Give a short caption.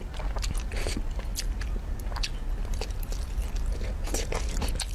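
A person eating noodles in spicy broth close to the microphone.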